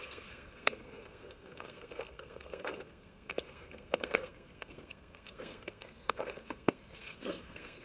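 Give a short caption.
Crabs and vegetables cooking in a steaming wok, stirred with a wooden spatula: scattered clicks and knocks of the spatula against crab shells and the pan over a light crackle.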